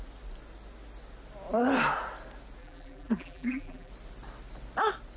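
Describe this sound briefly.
Crickets chirping in a steady, fine high-pitched chirr, over which a voice makes five short wordless hums or grunts.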